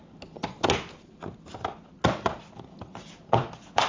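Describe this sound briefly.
Plastic bottom cover of an Acer Nitro 5 AN515-58 laptop being pressed back onto the chassis, its edge clips snapping into place in a dozen or so sharp, irregularly spaced clicks.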